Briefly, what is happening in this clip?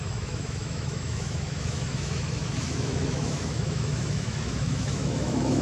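A steady low mechanical hum, like an engine running, under a constant high hiss.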